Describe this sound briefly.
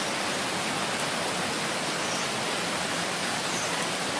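Steady, even rain, a dense unbroken hiss of falling rain without individual drops standing out.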